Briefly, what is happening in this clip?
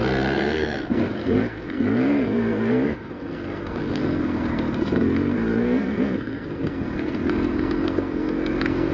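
Dirt bike engine heard from on the bike, revving up and falling back over and over as the rider works the throttle and gears on the trail.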